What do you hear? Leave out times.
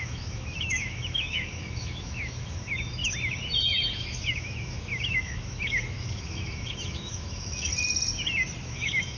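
Outdoor ambience of many small birds chirping rapidly.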